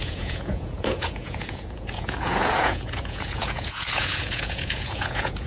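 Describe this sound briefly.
Tsuchiya Kaban leather long wallet being opened and handled.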